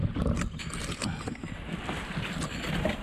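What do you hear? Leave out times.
Irregular rustling and scraping of leaves and clothing close to the microphone over a low rumble.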